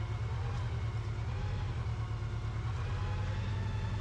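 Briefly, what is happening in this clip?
Cat T500 forklift's propane engine idling steadily, a constant low hum, while it holds a tractor track.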